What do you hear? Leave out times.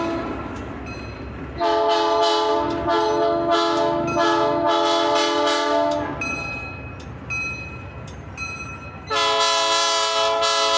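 Diesel locomotive air horn sounding in five long blasts.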